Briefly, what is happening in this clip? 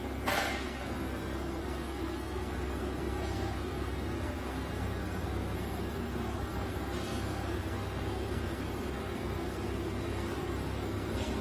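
All-servo flexographic label printing press running: a steady mechanical hum with a few short, sharp clicks.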